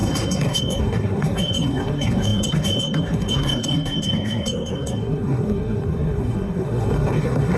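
Miniature train running along its narrow-gauge track: a steady low rumble with rapid clicks and clinks of the carriage, and a thin high whine that comes and goes through the first half.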